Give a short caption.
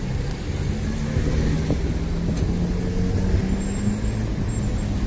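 Coach bus engine idling close by, a steady low hum, over general road traffic.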